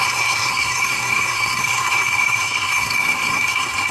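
Small hot-air Stirling engine running steadily, its flywheel turning a belt-driven generator, with a steady high ringing whine over a fast, even pulsing of its piston strokes.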